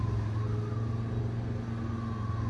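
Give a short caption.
Vehicle engine running steadily, a low drone with a whine above it that wavers up and down, as the RC Land Rover Defender 110 scale crawler drives over gravel.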